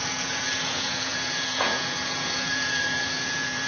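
Corded electric hair clippers running with a steady hum as they cut close through short hair. There is a single sharp tap a little before the middle.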